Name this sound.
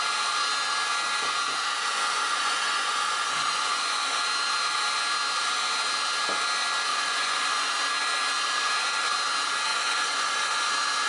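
heat gun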